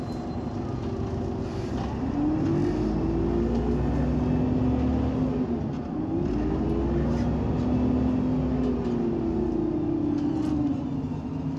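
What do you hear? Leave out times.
The Iveco Cursor 8 CNG engine of an Irisbus Citelis 18 articulated natural-gas bus, driving through a Voith automatic gearbox.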